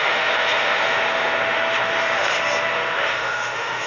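Steady background hum and hiss with a few faint small clicks.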